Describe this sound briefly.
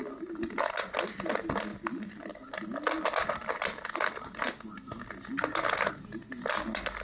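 Plastic Rubik's cube being turned by hand: quick runs of clicking and clacking as the layers twist, broken by short pauses.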